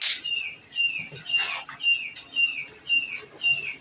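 A small bird chirping over and over, a short down-slurred chirp about twice a second. A single sharp click just after the start is the loudest sound.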